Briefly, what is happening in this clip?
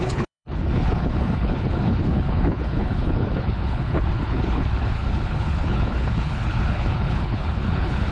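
Steady wind noise buffeting the microphone of a cyclist's camera while riding, with low road rumble.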